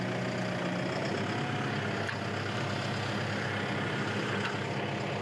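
TYM T1104 tractor's diesel engine running steadily at idle, with a thin whine over it that rises slightly in pitch about a second in. A single click about two seconds in.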